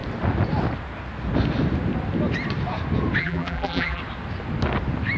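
A small dog barking hoarsely: a run of short, rasping barks about every half second to second, mostly in the second half.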